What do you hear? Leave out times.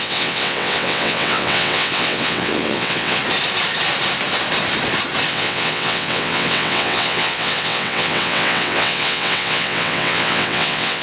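Loaded-length string of coal hopper cars of a unit coal train rolling past: a steady, loud rumble and rattle of steel wheels on the rails, with a continuous clickety-clack over the rail joints.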